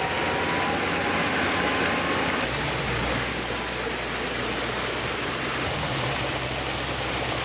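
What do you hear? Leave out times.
Off-road 4x4's engine working under load.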